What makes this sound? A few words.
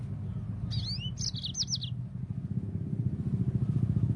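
canary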